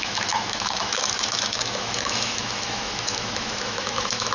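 Rapid, irregular clicks and light taps of cookware as a thick jelly mixture with fruit cocktail is poured from a stainless pot into a ceramic bowl. The clicks come thickest in the first couple of seconds and again twice near the end.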